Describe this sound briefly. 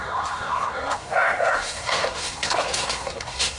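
Chickens clucking.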